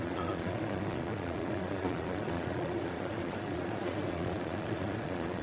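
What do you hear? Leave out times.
Spiced coconut-milk sauce simmering steadily in a pan.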